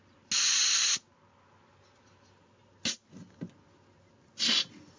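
Air hissing from a car tyre valve in two short spurts, the first about two-thirds of a second long and the second shorter near the end, with a sharp click between them. The tyre is being let down step by step for a pressure check.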